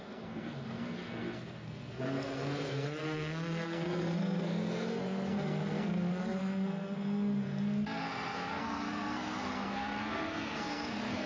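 Rallycross race cars' engines running hard as the cars pass through the corners, their pitch rising and falling with the revs. The sound jumps abruptly louder about one and a half seconds in and changes again about seven and a half seconds in.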